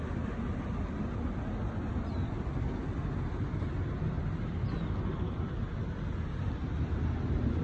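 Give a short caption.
Outdoor background noise: a steady low rumble with no distinct events.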